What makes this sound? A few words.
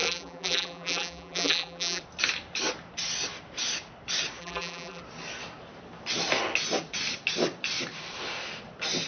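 spray can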